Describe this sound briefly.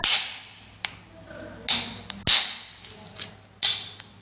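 Small brass padlock knocked and clacked against steel pincers: about eight sharp metallic knocks and clicks.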